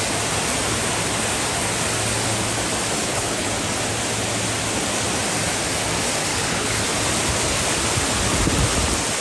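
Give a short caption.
Waterfall and rapids running high, with white water rushing steadily over the rocks.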